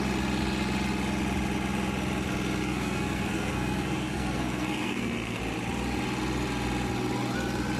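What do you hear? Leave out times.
Compact tractor engine running steadily as the tractor drives along.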